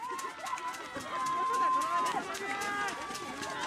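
Voices of players and spectators shouting across an open football field, including one long, high held call about a second in.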